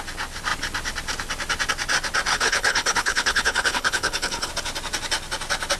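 Charcoal pencil scratching across primed canvas in rapid short shading strokes, faint, growing a little louder for a couple of seconds midway.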